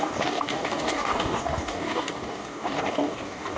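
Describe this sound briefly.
A pot of Thai bamboo-shoot curry bubbling at a steady rolling boil, a dense crackle of popping bubbles.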